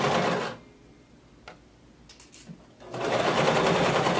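Domestic electric sewing machine stitching through denim in two runs: a short burst at the start, then, after a pause of about two seconds, a longer steady run from about three seconds in.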